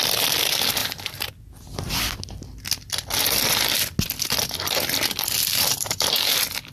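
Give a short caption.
Rustling, crinkling handling noise in uneven bursts as small plastic toy trains are pushed by hand along plastic track.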